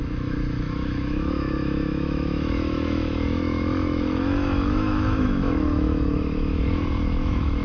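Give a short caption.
Honda CRF250L single-cylinder four-stroke dual-sport motorcycle being ridden. The engine's pitch rises and falls several times with throttle and gear changes, over a steady low rush of noise.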